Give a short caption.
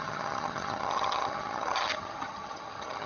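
Car driving.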